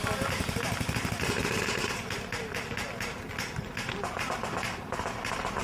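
Paintball markers firing: sharp pops at irregular spacing, several a second, with voices in the background.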